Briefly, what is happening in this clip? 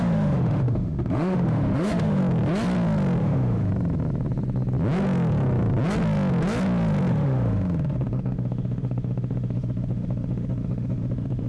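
Benelli 600i's 600 cc inline-four revved in neutral: about a dozen short throttle blips, each rising and falling back, with a steady idle between two bursts of blips.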